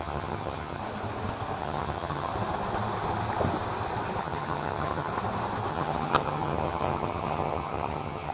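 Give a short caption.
Small waterfall pouring over rocks into a pool: a steady rush and splash of falling water.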